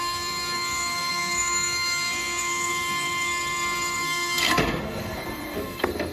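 CNC router's 9 kW spindle running with a steady high whine of several tones while the bit cuts through a wood sheet. About two-thirds of the way in, the whine stops abruptly with a short loud burst of noise, and a sharp knock follows about a second later.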